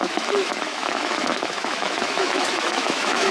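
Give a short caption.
Rain falling steadily on forest foliage: a dense, even patter of drops striking wet leaves and branches.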